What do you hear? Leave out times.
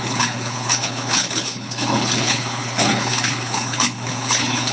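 Bourg SBM booklet maker running a test cycle. A steady motor hum runs throughout, overlaid by repeated clacks and knocks as the stitcher, folder and trimmer work through the sets.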